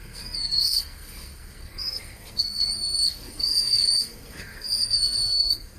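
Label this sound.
pigeon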